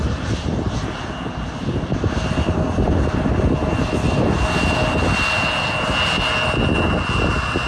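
Bombardier CRJ-700 regional jet's twin General Electric CF34 turbofans at departure power: a loud, rough, crackling low rumble with a steady high fan whine above it.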